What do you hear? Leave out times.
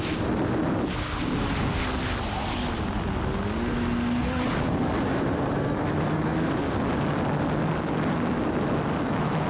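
Kawasaki ZX10R's inline-four engine under way at speed, its pitch climbing steadily through the gears and dropping back as the throttle is closed.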